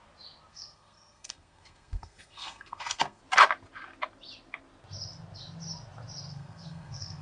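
Small birds chirping in repeated short, high notes. About two and a half to three and a half seconds in, a foil tea pouch crinkles as it is handled, the loudest sound. A low hum runs through the second half.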